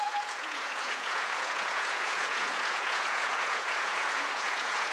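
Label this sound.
audience applause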